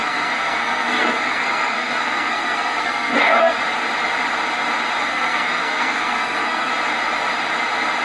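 Portable PLL radio used as a spirit box, sweeping through stations: a steady static hiss, broken by two short blips of broadcast sound about one and three and a half seconds in.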